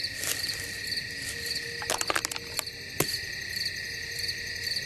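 Crickets chirping: a steady high trill with a pulsing chirp above it. A quick cluster of sharp clicks comes about two seconds in, and a single louder snap about three seconds in.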